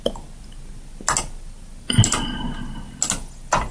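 Computer mouse clicks: a double click a little after one second, another about two seconds in, a third just past three seconds, then a single click.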